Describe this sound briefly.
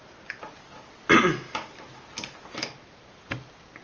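A few light clicks and taps of test leads and a handheld meter being handled.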